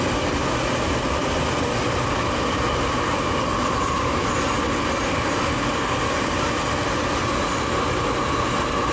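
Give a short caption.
Musashino Line electric commuter train running between stations, heard inside the car: a steady rumble of wheels on the track.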